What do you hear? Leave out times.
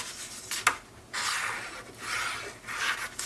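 Sheets of patterned scrapbook paper being rubbed, slid and shuffled over cardstock by hand: a series of short papery swishes.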